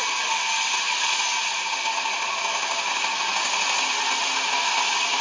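Large vertical band saw running steadily: a constant whine over an even hiss.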